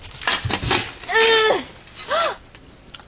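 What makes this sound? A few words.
hoe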